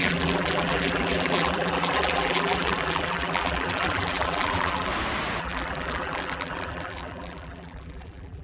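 A steady rushing noise, like a wash of static or falling water, that fades away over the last few seconds.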